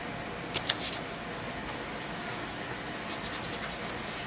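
Hands pressing and rubbing a cardstock panel down onto a paper card base: a soft paper-on-paper rubbing, with a couple of light clicks about a second in.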